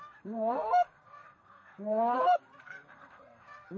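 A flock of geese honking as it flies in. Three loud honks, each rising in pitch with a break, come about a second and a half apart over a steady chorus of many fainter honks.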